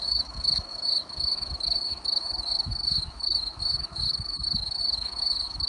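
Crickets chirping steadily in a high, even pulse, about three chirps a second, with a low uneven rumble underneath.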